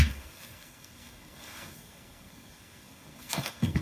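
A dull knock just at the start, then a quiet room, then two or three light knocks near the end, as things are handled on a work table.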